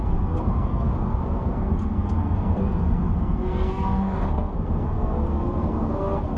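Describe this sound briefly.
Nissan Skyline R34 heard from inside the cabin while drifting. The engine revs rise and fall over and over with the throttle, over a steady rush of skidding tyres.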